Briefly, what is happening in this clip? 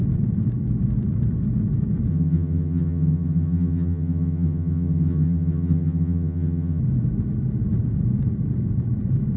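Cabin noise of a Southwest Boeing 737 on its takeoff roll: the jet engines at takeoff power with a steady, loud low rumble from the wheels on the runway.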